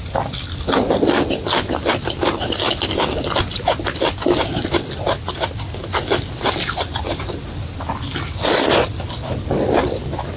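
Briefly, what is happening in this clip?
Close-up eating sounds: wet chewing and mouth clicks of a mouthful of fish curry and steamed rice, mixed with the soft squish of rice being kneaded by hand on a steel plate. The sound is a dense run of small irregular clicks and crackles.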